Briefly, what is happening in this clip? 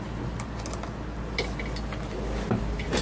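Light clicks and taps of clip leads and a push-button remote starter switch being handled at a battery terminal.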